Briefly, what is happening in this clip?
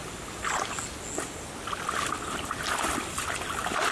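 Shallow muddy water splashing and sloshing irregularly as people wade through it and grope about with their hands to catch fish.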